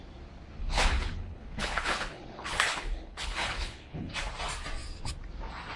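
Footsteps scuffing across a gritty concrete floor, a dry scrape about every two-thirds of a second, starting about half a second in.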